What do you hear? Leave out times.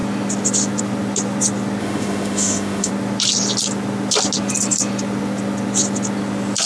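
Small folded paper origami pieces being pushed into the paper model: faint, irregular crisp paper ticks and rustles, a few sharper clicks among them, over a steady low hum.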